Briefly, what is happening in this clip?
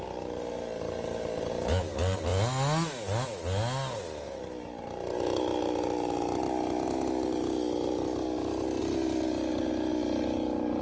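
Two-stroke Stihl-clone chainsaw idling steadily, not cutting.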